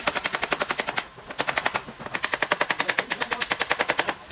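Paintless dent repair: a hammer tapping a tap-down tool against the edge of a Renault Clio 5's front fender to work out a dent. Rapid light taps, about a dozen a second, in two runs with a short break about one and a half seconds in.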